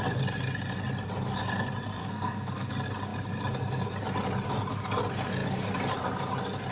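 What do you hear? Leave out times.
Half-horsepower garbage disposals running and grinding a mix of food scraps, with tap water running into the sink.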